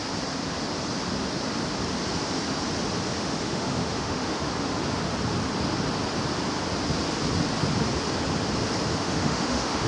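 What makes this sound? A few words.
ocean waves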